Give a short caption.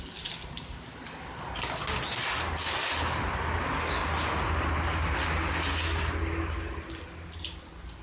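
Rustling and crinkling of a clear plastic bag and of potting mix being handled and pressed into a pot, coming in uneven bursts over a steady low rumble.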